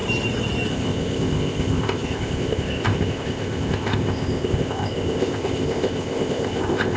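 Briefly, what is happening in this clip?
Ride-on miniature train rumbling steadily along its track, with a faint high steady whine.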